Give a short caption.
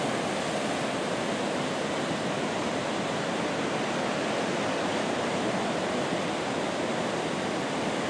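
A flooded river pouring over a low mill dam: a steady rush of churning brown whitewater.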